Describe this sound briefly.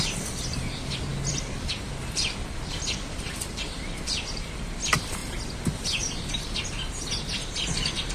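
Small birds chirping and twittering in quick short high notes throughout. A few separate knocks of a hand hoe striking the soil come through.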